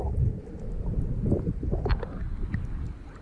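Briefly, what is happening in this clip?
Water noise picked up by a camera held underwater: a muffled, rumbling wash with scattered bubbly crackles.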